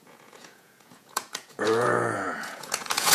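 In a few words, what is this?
wrapping paper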